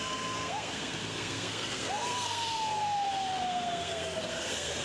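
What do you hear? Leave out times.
Fire truck siren on a passing fire-truck convoy.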